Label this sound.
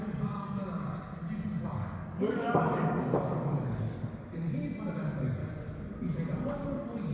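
cricket ball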